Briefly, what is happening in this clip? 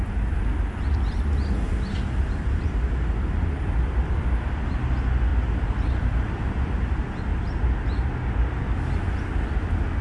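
Steady low outdoor rumble.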